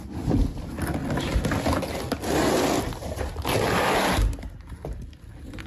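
Cardboard shipping box being opened by hand: a few knocks, then two longer rustling scrapes of cardboard about a second apart, followed by lighter rustling of plastic-wrapped parts.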